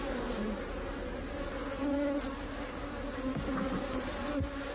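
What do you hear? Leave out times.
Honeybees of a queenless colony buzzing around an open hive as a steady hum, with single bees buzzing briefly louder as they fly close past.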